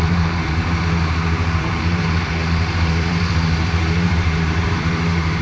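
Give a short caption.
Farm tractor engine running steadily with a deep hum.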